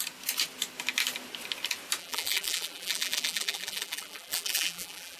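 Hand-turned T27 Torx screwdriver tightening the recoil starter cover screws on a Stihl chainsaw, giving irregular light clicks and ticks, some in quick clusters.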